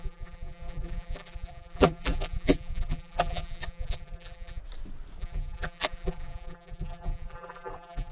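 Wind rumbling on the microphone on a bass boat's deck, over a run of sharp knocks and rattles as the landing net is handled. A brief splashy rush comes near the end as the net is dipped over the side.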